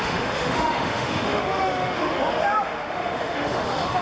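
Basketball being dribbled on a hardwood court during a youth game in a large indoor hall, with a few sharp bounces over a steady din of many voices from players and spectators.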